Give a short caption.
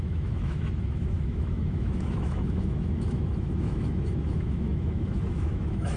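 Airliner cabin noise on the landing roll, heard inside the cabin beside the engine: a loud, steady low rumble of the engines and the wheels running on the runway.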